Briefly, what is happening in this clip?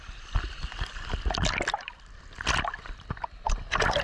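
Seawater splashing and gurgling around a diver.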